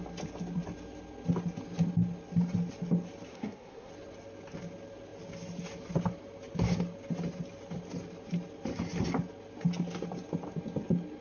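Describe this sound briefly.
Guinea pigs scurrying and scuffling over cage pads and against fabric tunnels and a wooden hideout, with many short, low calls repeated at an irregular pace and scattered clicks.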